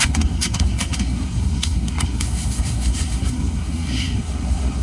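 A car's engine runs with a steady low rumble, heard from inside the cabin. In the first two seconds or so there is a quick run of sharp clicks and rattles.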